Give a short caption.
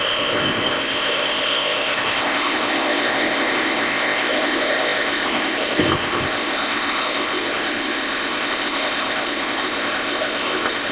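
Electric hand mixer running steadily, its beaters whisking chocolate cake batter in a glass bowl.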